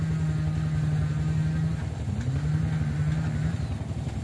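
An engine running at a steady hum, dipping and gliding back up in pitch about two seconds in, then dying away near the end.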